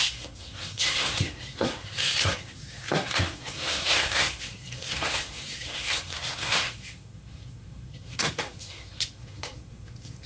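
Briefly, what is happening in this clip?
Paper corn starch box tearing and crinkling as it is peeled away from a block of oven-baked cornstarch, in irregular bursts with short pauses and a few light clicks.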